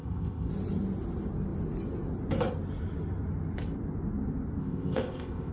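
Three short knocks and clinks, the loudest about two and a half seconds in, as an exhaust downpipe is handled and fitted under a motorcycle's engine, over a steady low background rumble.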